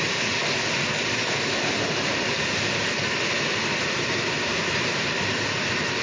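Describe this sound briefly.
A loud, steady rushing noise that starts and stops abruptly.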